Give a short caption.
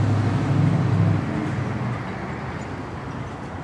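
Grocery store entrance ambience.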